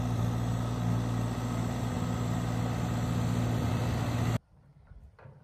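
John Deere tractor's diesel engine running steadily with a strong low hum. It cuts off abruptly about four and a half seconds in, leaving only faint sounds.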